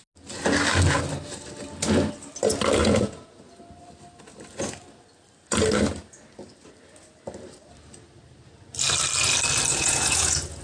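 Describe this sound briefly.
Water poured into a pressure cooker over cut drumstick pieces.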